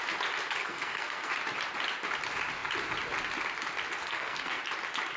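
Audience applauding, a dense patter of many hands clapping that slowly thins and fades toward the end.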